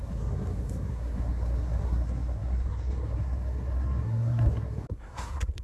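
Steady low rumble of a vehicle's engine and road noise heard from inside the cabin while driving on a slushy highway. It swells slightly a little after four seconds, then drops away about five seconds in, leaving a few faint clicks.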